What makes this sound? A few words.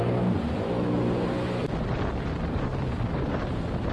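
personal watercraft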